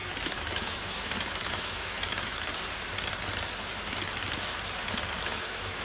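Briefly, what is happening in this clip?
HO scale model trains running on plastic viaduct track.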